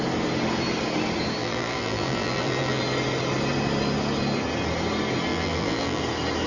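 Forklift engine running steadily as it raises and carries a long bundle of steel profiles, with a low hum that shifts slightly midway, under a constant hiss of factory machinery noise.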